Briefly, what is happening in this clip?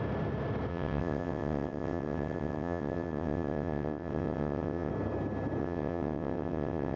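Helicopter engine and rotor running steadily and loudly: a constant low drone under a steady high whine.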